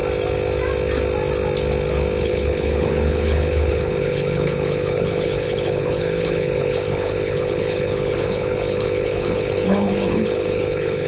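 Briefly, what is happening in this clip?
Scattered clicks and knocks of the wire and plastic parts of a hamster cage being handled and fitted together.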